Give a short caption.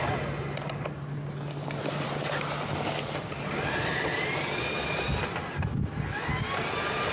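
Electric motor of an LGB garden-railway locomotive whining under load as it pushes a snowplow through snow, its pitch rising and easing several times.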